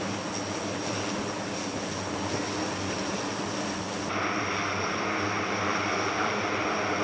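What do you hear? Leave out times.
E-2D Advanced Hawkeye's twin turboprop engines running on the carrier deck, propellers turning, a steady pitched drone.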